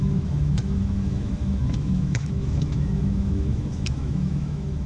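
Sharp slaps of hands striking a beach volleyball, three main hits about a second and a half apart, over a steady low rumble.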